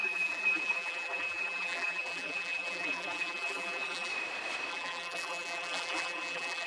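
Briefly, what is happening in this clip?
Freight train cars rolling past with a sustained high-pitched wheel squeal over the rumble and clatter of the wheels.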